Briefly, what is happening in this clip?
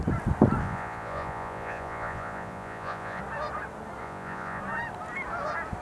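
A large flock of geese honking, with many overlapping calls all the way through.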